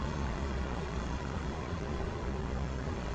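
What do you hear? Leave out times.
Freight train of covered hopper wagons rolling away over the rails: a steady rumble of wheels on track with a steady humming tone over it, growing slightly quieter.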